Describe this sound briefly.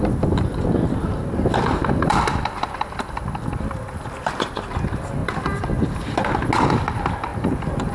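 Frontenis rally: a hard rubber ball is struck with strung rackets and smacks against the fronton wall and the court floor. It comes as a string of sharp cracks spaced irregularly.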